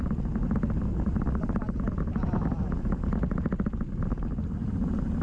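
Wind rushing over a handlebar-mounted camera and a fast, uneven rattle from a mountain bike riding over a rough road surface, with a heavy low rumble throughout.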